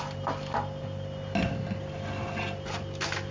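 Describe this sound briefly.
Baked cookies being handled on a parchment-lined metal baking tray: a few light knocks and several brief papery rustles, over a steady low hum.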